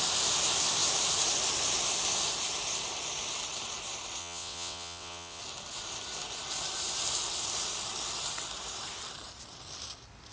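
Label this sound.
burning matches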